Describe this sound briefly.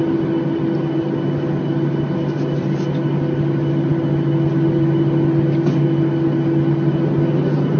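Steady droning hum inside an airliner cabin, heard from a window seat over the wing.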